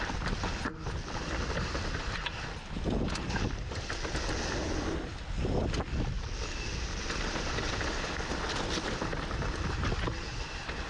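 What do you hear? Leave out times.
Mountain bike descending a rough trail at speed: wind buffeting the microphone in a steady low rumble, with tyres crunching over dirt and stones and the bike rattling and knocking over bumps throughout.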